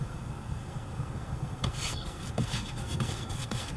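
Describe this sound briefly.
A hand rubbing across rough, weathered composite shake siding.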